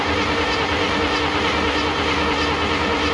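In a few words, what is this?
motor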